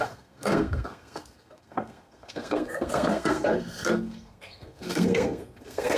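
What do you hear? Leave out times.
Kitchenware clattering off-camera: pots, dishes and utensils knocking and scraping in irregular bursts with sharp clinks.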